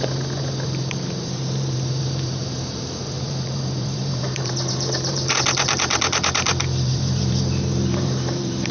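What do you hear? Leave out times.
Outdoor summer ambience: a steady high-pitched insect drone under the low, wavering wing hum of a ruby-throated hummingbird hovering at a nectar feeder.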